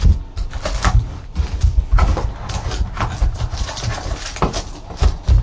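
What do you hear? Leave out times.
Foil trading-card packs crinkling and clicking as they are lifted out of a cardboard box and stacked on a table.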